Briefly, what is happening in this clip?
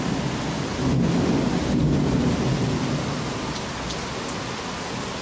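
Steady rain falling.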